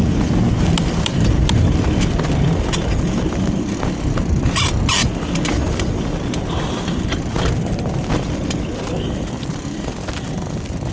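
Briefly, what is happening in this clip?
Bicycle ridden over park paths and a wooden footbridge, with wind rumbling on the camera microphone and frequent rattling clicks and knocks from bumps.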